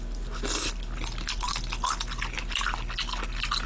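Close-miked chewing of a mouthful of cream-sauce (carbonara) tteokbokki, with many small wet mouth clicks scattered throughout.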